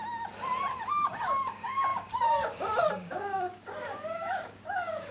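Five-week-old poodle puppies whining and whimpering: a quick run of short, high-pitched cries, about three a second, some overlapping.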